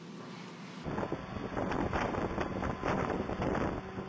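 Wind buffeting an outdoor microphone, starting suddenly about a second in and coming in irregular louder gusts.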